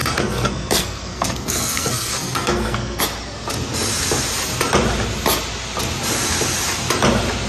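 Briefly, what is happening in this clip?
Paper cup forming machine running.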